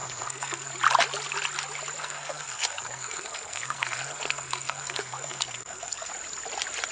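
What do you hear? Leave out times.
Shallow stream running over rocks, with splashes and sloshing as hands wash lettuce and handle shrimp in the water, and a couple of sharper knocks. A steady high-pitched tone sits over the water sound.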